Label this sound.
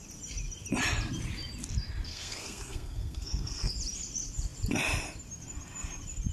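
rustling undergrowth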